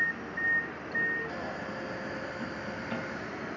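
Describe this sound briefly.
Komatsu hydraulic excavator running under load as it digs rock and earth, its engine and hydraulics making a steady noise with high whining tones.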